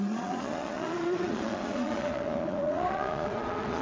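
Ferrari LaFerrari's V12 engine revving as the car accelerates away, its pitch climbing in the first second, then rising and falling with further revs.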